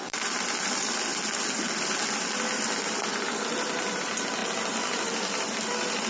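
Papdi, thin rounds of sesame-topped maida dough, sizzling steadily as they deep-fry in hot oil in an iron kadhai. The sizzle starts abruptly about half a second in, with a faint click near the middle.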